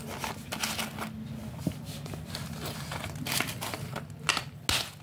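Pieces of dry black slate clay being broken apart: a series of sharp cracks and snaps with crumbling rustle, irregular and heaviest about two thirds of the way through.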